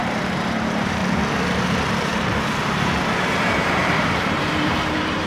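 Steady rush of road traffic, with a faint low hum in the first half.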